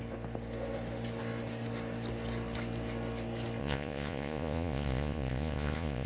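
Electric mixer motor running steadily with a constant hum as it kneads a sticky yeast dough in a bowl.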